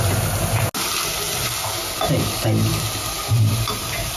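Grated carrot and jaggery sizzling softly in an open pressure cooker as a silicone spatula stirs through it. The liquid has nearly cooked off.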